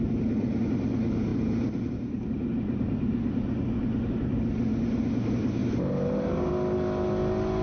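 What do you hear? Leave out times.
Mercury 150 XR2 two-stroke V6 outboard motor running a bass boat under way, with water rushing past the hull. The engine runs loud and continuous.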